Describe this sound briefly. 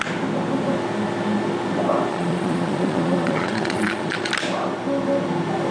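Sharp clicks from a hand-squeezed epoxy dispensing gun, coming in small clusters, as Hysol epoxy is pushed through a long mixing nozzle. A steady hum runs underneath.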